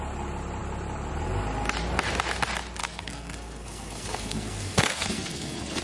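A tree trunk cracking and splintering as a strap pulls it over, then the tree falling with a loud crash of breaking branches about four and a half seconds in, a few more cracks just after. A truck engine drones low and steady underneath until the tree comes down.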